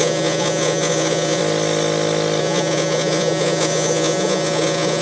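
Nebulizer's electric compressor running with a steady buzzing hum.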